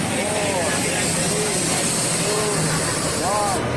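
A voice calling out a start countdown, one drawn-out call about every second, over the steady hum of an idling vehicle engine.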